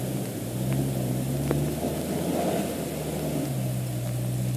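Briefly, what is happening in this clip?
Rain hissing steadily.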